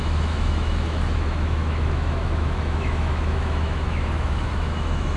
vancouver, west hastings, seymour round architecture - vancouver, west hastings, seymour - round architecture
voices and street sound in a refelective round architecture roof construction - made of glass and metall
soundmap international
social ambiences/ listen to the people - in & outdoor nearfield recordings